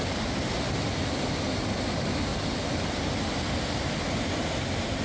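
Steady, loud rushing noise with no pitch, even from low to high.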